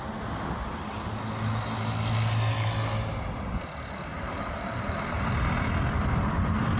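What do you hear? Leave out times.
Road traffic on a busy multi-lane street: cars driving past in a steady stream.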